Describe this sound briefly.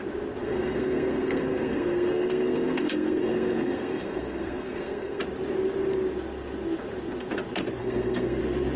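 Vehicle engine running as it drives along a forest road, its pitch rising and falling with the throttle, with scattered sharp clicks and rattles.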